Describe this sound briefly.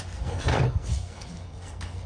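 Scentsy wax bar packages being handled and put back into their box: an irregular series of knocks, taps and rustles.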